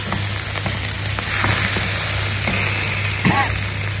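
Diced onion, carrot and potato sizzling steadily in a stainless steel frying pan on high heat as they brown and caramelise, with a wooden spoon stirring and scraping, giving scattered light clicks against the pan.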